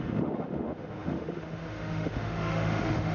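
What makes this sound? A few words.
street traffic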